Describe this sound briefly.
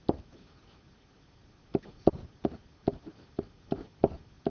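A stylus tapping and knocking on the writing surface as letters are written by hand.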